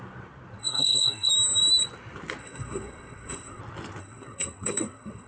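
Wheelbarrow being wheeled off, its wheel giving a loud high-pitched squeal twice, about half a second each, then a few knocks and a clunk.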